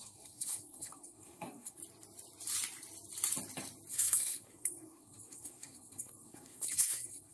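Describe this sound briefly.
A steel spoon clinking and scraping against a steel pot at irregular moments as soaked rice is tipped into boiling water and stirred. A steady low hum of the boiling pot runs underneath.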